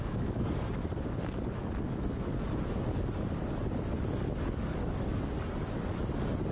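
Steady rumble and hiss of a car driving on a wet road in heavy rain, with wind buffeting the microphone.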